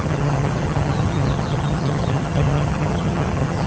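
Outdoor ambience: a steady low background rumble with a few faint, short bird chirps.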